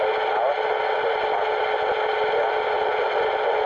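FM CB radio receiver hissing loudly and steadily, with a constant mid-pitched hum tone and hardly any voice getting through. This is a 400 mW low-power transmission arriving too weak to copy, its speech buried under the noise.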